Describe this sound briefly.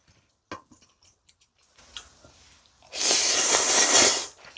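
A few light clicks as ramen noodles are lifted with chopsticks.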